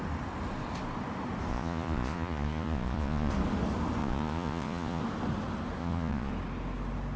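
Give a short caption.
Road traffic.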